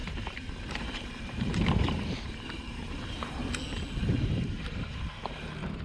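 Mountain bike rolling along a dirt trail, picked up by a bike-mounted action camera: wind gusts on the microphone and tyre noise, with scattered clicks and rattles from the bike. A low steady hum comes in near the end.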